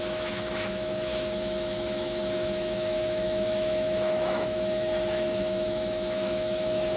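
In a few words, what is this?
vacuum cleaner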